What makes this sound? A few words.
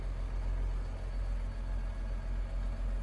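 truck engine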